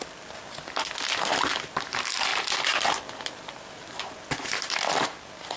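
Sheets of paper rustling and crinkling as they are handled and shuffled, in a few noisy bursts with sharp ticks between them.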